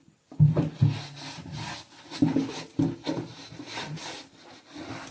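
A cloth rubbed back and forth over the painted slats of a louvred window shutter, in repeated wiping strokes that start about half a second in.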